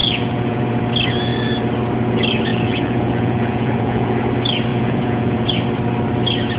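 A bird calling: short chirps that slide downward, repeated roughly once a second, with one longer held whistled note about a second in, over a faint steady hum.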